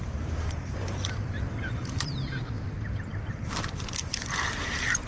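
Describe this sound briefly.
Fishing reel being cranked to bring in a hooked redfin.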